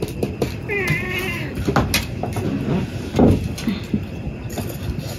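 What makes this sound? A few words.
animal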